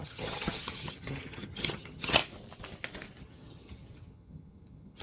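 Paper rustling as a printed cross-stitch pattern sheet is handled, with a sharper tap about two seconds in, then dying down to faint handling noise.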